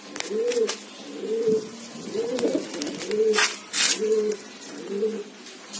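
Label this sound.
pigeon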